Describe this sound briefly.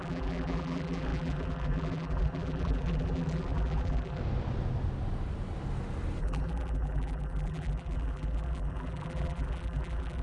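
City street traffic noise: a steady rumble of cars and buses going by.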